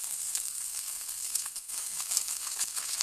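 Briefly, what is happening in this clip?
Chicken seekh kababs sizzling as they shallow-fry in a little oil in a nonstick pan.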